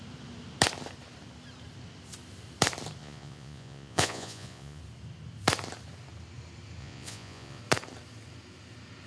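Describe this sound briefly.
Black Cat 'Garden in Spring' firework cake firing its shots one after another.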